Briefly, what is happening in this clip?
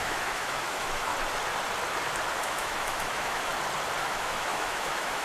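Steady rush of flowing river water, an even hiss with no break.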